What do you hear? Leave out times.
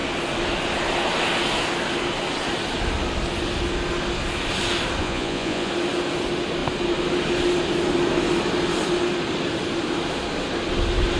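Boeing 787-9's GE jet engines running at taxi power: a steady rush of engine noise with a constant hum.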